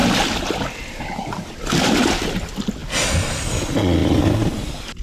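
A large pike thrashing and splashing in a landing net, in several bursts with quieter gaps between them.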